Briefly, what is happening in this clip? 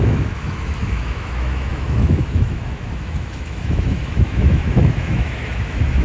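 City street ambience with traffic rumbling.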